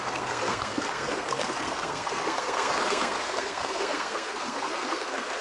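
Small mountain brook running over rocks: a steady rush of flowing water.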